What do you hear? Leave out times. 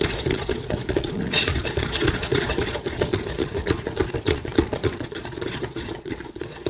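Hand whisk beating a soft batter of creamed ghee, sugar, egg and vanilla in a ceramic bowl: a rapid, continuous clicking of the wires against the bowl with a wet slapping in between.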